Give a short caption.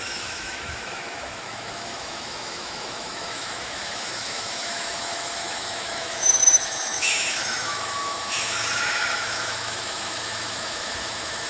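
Sotetsu electric commuter train standing at a station platform with a steady hum, and a couple of brief hisses.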